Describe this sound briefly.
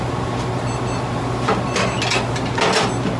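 Light handling noises while a cat is brushed on a stainless-steel exam table.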